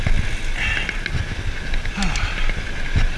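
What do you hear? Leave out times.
Mountain bike riding down a dirt and gravel trail: tyres rumbling and crunching over the ground, and the bike rattling and knocking over bumps. A steady high hum runs underneath.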